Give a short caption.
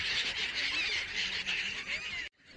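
A large flock of black-headed gulls calling together, a dense, continuous chorus of overlapping squawking cries.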